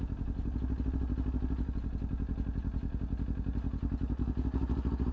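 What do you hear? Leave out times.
Kawasaki Ninja 400 parallel-twin engine running under way.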